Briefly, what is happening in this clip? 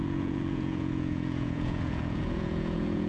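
Crossfire RM250 motorcycle engine running under way, heard from the rider's seat.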